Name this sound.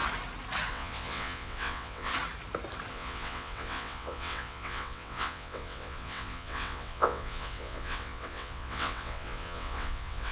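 simmering sauce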